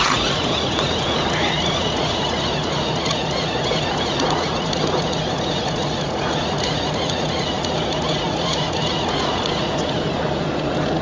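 Two short knocks in quick succession right at the start, then steady outdoor noise of wind and water with a faint low hum, as heard on a small fishing boat.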